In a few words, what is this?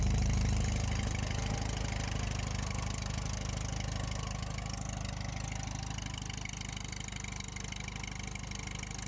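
tractor engine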